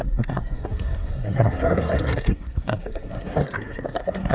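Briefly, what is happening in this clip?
Muffled underwater sound through a diving camera's housing: water rushing past with a low rumble, broken by many short, sharp clicks and crackles.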